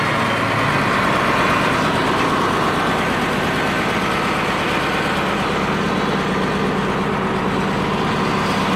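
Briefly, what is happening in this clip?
International Harvester 1456 tractor's turbocharged six-cylinder diesel engine running steadily.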